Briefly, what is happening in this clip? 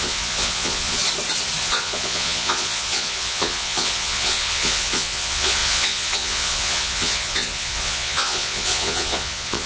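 Chicken, mushrooms and red bell pepper stir-frying in a hot wok, sizzling steadily with a freshly added sauce, while a metal ladle scrapes and clicks against the wok as the food is tossed and stirred.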